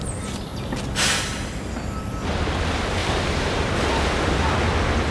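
A brief sharp click and a short breathy puff, then, from about two and a half seconds in, a steady seaside wash of wind and distant surf with a low rumble.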